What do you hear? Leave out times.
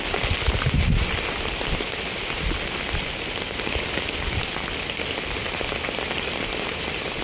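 Steady rain falling: an even hiss of drops on surfaces.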